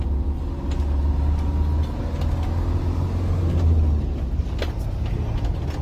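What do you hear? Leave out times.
Motorhome driving, its engine and road noise heard from inside the cab as a steady low rumble.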